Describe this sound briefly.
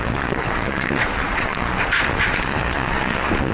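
Wind rushing over a small action camera's microphone while riding a mountain bike, with scattered light clicks and rattles throughout.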